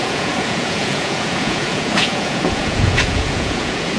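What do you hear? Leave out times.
A steady rain-like hiss.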